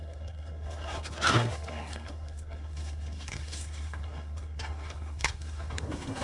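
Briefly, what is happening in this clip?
A few gunshots, sharp single cracks.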